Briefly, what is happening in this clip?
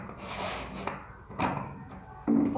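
Rotary tap-selector switch of a manual voltage stabilizer being turned position by position, clicking sharply at each step.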